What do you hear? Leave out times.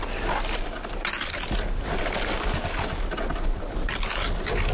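Dry reeds scraping, crackling and rustling along a canoe's hull as it is paddled through a dense reed bed, a continuous dense crunching.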